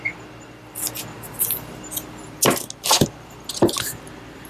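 Vinyl records and a boxed set being handled and set down in a display bin: light rustling of sleeves, then three sharp knocks in the second half.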